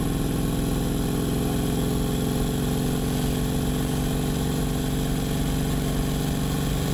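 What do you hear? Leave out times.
Brough Superior SS100's V-twin engine running as the motorcycle is ridden.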